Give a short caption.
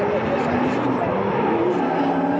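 Two drift cars in a tandem run, their engines revving hard with the pitch rising and falling again and again as they slide sideways with tyres spinning and smoking.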